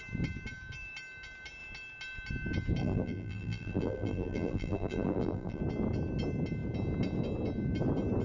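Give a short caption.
Railroad crossing warning bell ringing in rapid, even strokes as the crossing activates and its gates come down.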